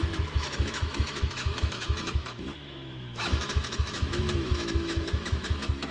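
Dirt bike engine running at low speed with an even pulsing beat, about five beats a second, a little busier from about three and a half seconds in.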